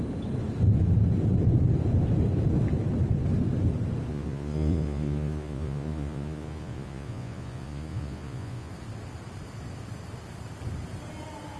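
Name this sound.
rumble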